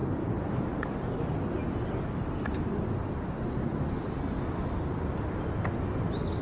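Steady low outdoor rumble, with a few faint clicks of checkers pieces being moved on the board, the last near the end, and a brief high chirp about two-thirds of the way through.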